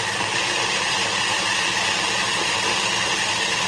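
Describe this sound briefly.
Blender running steadily, blending frozen strawberries with heavy cream into ice cream; an even, unchanging motor noise.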